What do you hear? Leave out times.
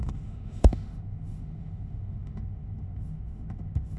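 A few scattered, faint clicks of computer keyboard keys and mouse buttons.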